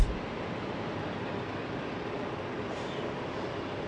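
Truck driving slowly, steady engine and road noise heard from inside the cab, with a sudden loud thump just after the start.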